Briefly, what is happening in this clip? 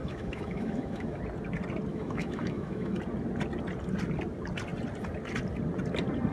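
Water lapping against the hull of a small boat, with scattered small splashes and ticks over a steady low rumble of wind on the microphone.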